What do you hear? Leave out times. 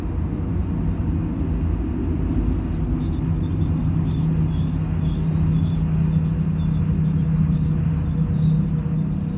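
Eurasian wren nestlings begging in the nest box as a parent brings food.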